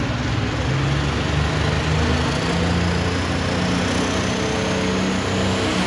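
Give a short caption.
Diesel pulling tractor's engine running hard under load as it drags a weight-transfer sled.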